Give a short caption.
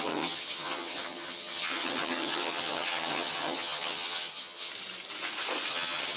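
Bagless upright vacuum cleaner running on carpet, sucking up confetti, paper bits and small beads that rattle and click as they are drawn up into its clear dust bin. The sound swells and eases with each push.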